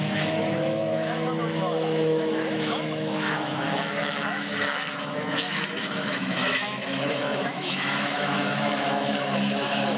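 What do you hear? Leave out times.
Junior sedan race car engines running on a dirt speedway oval, their pitch rising and falling without a break as the cars accelerate down the straights and ease off into the turns.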